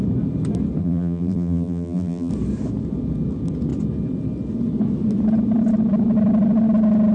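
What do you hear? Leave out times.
Cabin noise of an Embraer 195 jet on final approach and landing: a steady rumble of its GE CF34 turbofans and the airflow.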